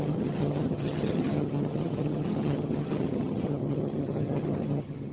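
A Garib Rath Express train running at speed, heard from the coach doorway as a heavy rumble buried in strong wind buffeting on the microphone. The level drops noticeably about a second before the end.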